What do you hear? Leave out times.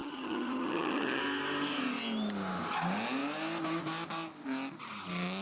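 BMW E30 and E36 hill-climb race cars sliding through hairpins with tyres squealing. Their engines rev hard, the pitch falling and climbing again many times as the drivers lift off, change gear and get back on the throttle.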